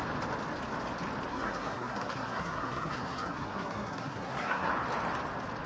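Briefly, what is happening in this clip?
Hurricane wind and heavy rain beating on pavement, a steady rushing noise.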